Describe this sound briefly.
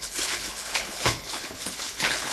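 Courier mailer packaging rustling and crinkling as it is pulled apart and unwrapped by hand, with many small crackles and handling clicks throughout.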